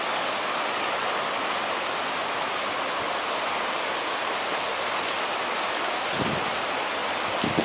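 Steady rushing of a rain-swollen creek in flood, its muddy water running high and fast past the bank. A few low thumps come near the end.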